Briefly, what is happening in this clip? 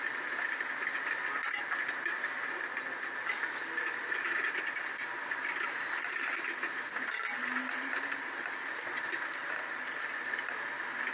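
Small metallic clinks and ticks of bolts and a hand tool as steel brackets are fitted to a radiator and its electric cooling fan.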